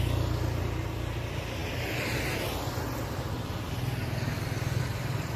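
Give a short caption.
Road traffic: motorbikes running along the road with a steady low rumble.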